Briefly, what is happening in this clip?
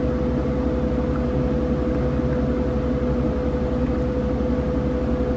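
A steady background hum with a constant mid-pitched tone running through it, without change.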